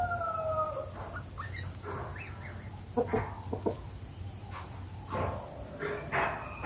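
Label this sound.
rooster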